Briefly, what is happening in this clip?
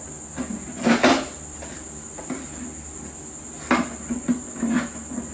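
Knocks and clatters of a bathroom dustbin being handled.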